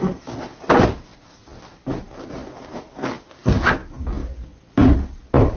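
Throw cushions being plumped and set down on a fabric sofa: soft thumps and fabric rustling. The sharpest thump comes about a second in, and three more fall in the second half.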